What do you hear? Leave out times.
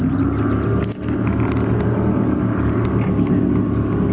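A motor running steadily.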